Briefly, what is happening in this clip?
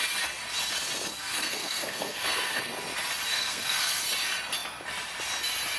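Covered hopper cars of a long freight train rolling past: a steady rush of steel wheels on rail, with scattered clicks and a thin, steady high squeal from the wheels.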